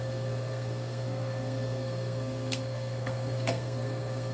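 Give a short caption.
Steady low electrical hum, with a few faint light clicks.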